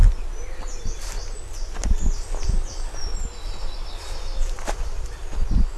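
Footsteps walking along a path at an even pace. A small songbird sings a run of quick, high notes from about a second in until about four seconds in.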